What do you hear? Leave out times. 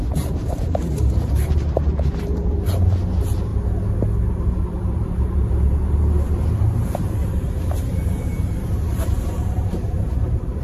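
Mercedes-Benz O405 city bus on the move, heard from inside the cabin: a steady low rumble of the diesel engine and road noise, with scattered rattles and clicks.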